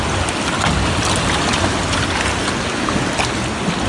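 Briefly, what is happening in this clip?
Steady wind and sea noise from open water.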